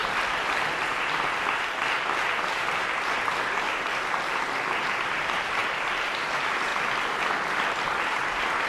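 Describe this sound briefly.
Audience applauding.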